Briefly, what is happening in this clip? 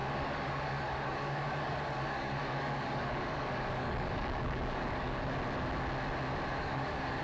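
Small electric motors and propellers of a radio-controlled aircraft running steadily right next to the onboard camera's microphone: a loud, unbroken whirr with a thin high whine over it.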